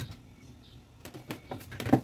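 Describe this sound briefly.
Small clicks, taps and rustles of hands handling the parts and wires of a disassembled plastic Bluetooth speaker and a small metal tool on a table.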